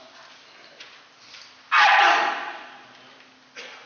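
A man's voice shouting one loud word about two seconds in, its echo dying away in a large hall, with quiet pauses either side.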